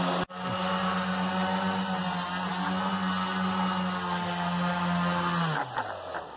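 A bicopter's two EMax motors and propellers drone at a steady pitch while it flies, with a momentary break just under half a second in. About five and a half seconds in there is a sharp hit, and the motor drone falls in pitch and fades as the propellers spin down, which fits the craft striking the ground.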